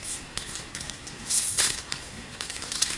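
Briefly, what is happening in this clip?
Foil wrapper of a baseball card pack crinkling and crackling as it is torn open and handled.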